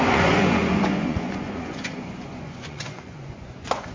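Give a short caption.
Hands rubbing and scrubbing a wet, soapy dog's coat.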